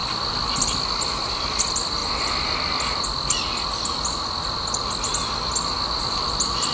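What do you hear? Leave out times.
Outdoor chorus of insects: a steady, high-pitched drone with a fainter lower hum beneath it, dotted with many short, high bird chirps.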